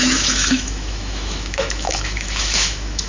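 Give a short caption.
Brine being spooned from a pot into a glass jar of quail eggs: a metal spoon clinks against the pot.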